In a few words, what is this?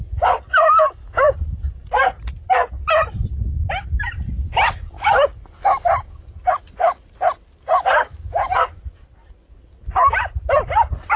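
dog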